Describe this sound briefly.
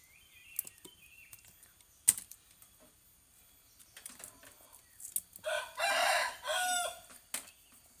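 Mostly quiet.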